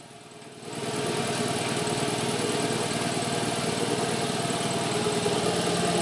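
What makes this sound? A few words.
air compressor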